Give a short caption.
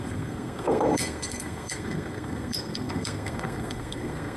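Light metallic clicks and clinks as the plug, shim and body of an EXAIR Super Air Amplifier are handled and the plug is screwed back into the body by hand.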